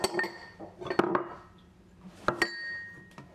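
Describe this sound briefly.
Kitchen clatter.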